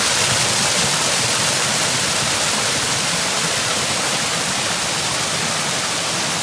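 Waterfall, water cascading over rock ledges: a steady rushing hiss that fades slightly toward the end.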